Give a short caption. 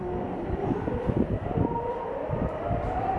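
Sakura-dori Line subway train pulling out of an underground station: a steadily rising whine from the traction motors as it accelerates away, over the rumble of wheels on rail.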